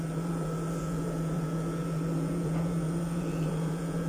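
A steady low electrical hum, even throughout, with a fainter high whine over it.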